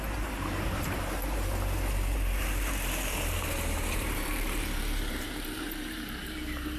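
A car driving past on the street, its engine and tyre noise swelling to a peak about two seconds in and then slowly fading.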